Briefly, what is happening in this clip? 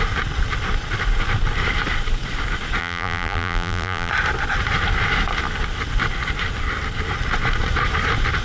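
Skis scraping and hissing over tracked, bumpy snow while skiing downhill, with wind rumbling on the microphone.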